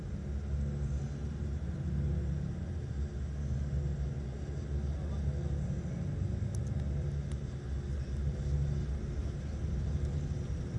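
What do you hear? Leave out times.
Steady low rumble of engine and road noise heard from inside a moving vehicle's cabin as it drives along a highway.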